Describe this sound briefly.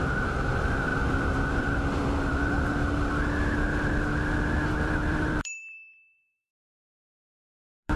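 Bajaj Pulsar 150's single-cylinder air-cooled engine accelerating hard through the gears, its pitch climbing and dropping back at each of three upshifts, with wind rush on the microphone. Before it a motorcycle engine note falls as it slows; after a gap, another falling engine note.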